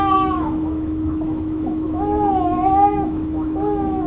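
Baby making two drawn-out, whiny wailing vocalizations, one at the start and a longer one about two seconds in, over a steady electrical hum.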